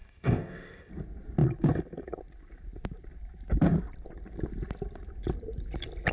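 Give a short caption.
Underwater audio.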